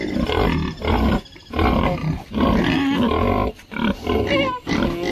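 Pigs grunting and calling in a string of short, irregular bursts, begging for food at feeding time.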